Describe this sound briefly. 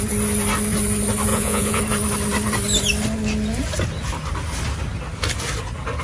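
Garden hose running into a dog's water bowl.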